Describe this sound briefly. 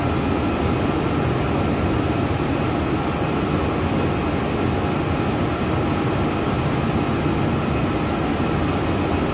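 Wave soldering machine running: a steady mechanical hum with faint, steady whining tones over it.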